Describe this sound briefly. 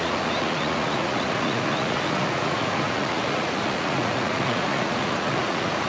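Steady rush of flowing river water over shallows.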